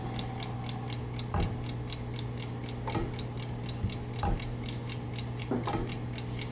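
The clock movement of a Sargent & Greenleaf Model #4 time lock ticking fast and evenly, about five ticks a second. A few louder, irregular metal clicks and knocks come from a hand handling the combination lock and boltwork, the loudest about a second in.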